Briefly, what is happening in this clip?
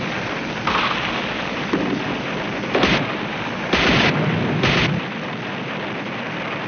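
Battle sounds: explosions and bangs of gunfire over a continuous rumble.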